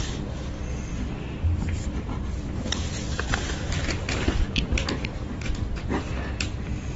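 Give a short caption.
Ballpoint pen scratching across a notebook page in short, irregular strokes.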